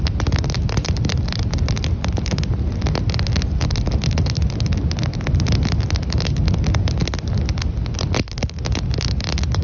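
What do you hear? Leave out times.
Wood campfire of stacked branches and logs burning, crackling with many sharp pops and snaps.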